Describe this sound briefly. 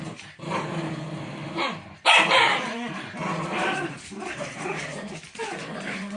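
Two small dogs play-fighting, growling almost without a break and letting out sharp barks now and then.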